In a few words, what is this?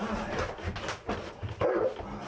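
dog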